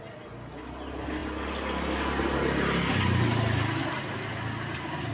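A motor vehicle's engine passing by, growing louder to a peak about three seconds in and then fading.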